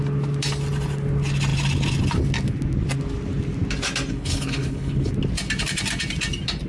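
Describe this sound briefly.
Scattered wooden knocks and clicks as a peeled walking stick is shifted in a portable workbench's wooden jaws and lifted out.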